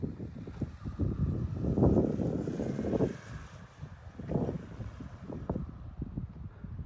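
Wind buffeting the microphone in uneven gusts, strongest about one to three seconds in.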